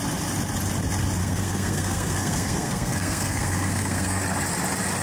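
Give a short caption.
Kubota DC-70 combine harvester running steadily while harvesting rice: a constant diesel engine drone with a low hum.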